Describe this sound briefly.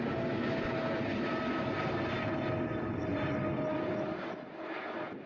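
Boeing 777-200LR's twin GE90 turbofans at takeoff thrust as the jet lifts off and climbs away: a loud jet roar with an engine whine that falls steadily in pitch as it passes.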